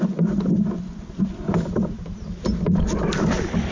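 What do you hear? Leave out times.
Knocks and clunks against a canoe's hull as a small folding grapnel anchor and its rope are handled and thrown overboard.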